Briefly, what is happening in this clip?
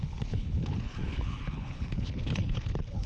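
Mountain bike ridden fast down a rough dirt trail, heard from a camera on the bike: wind buffeting the microphone in a constant low rumble, with frequent clattering knocks as the bike runs over bumps and roots.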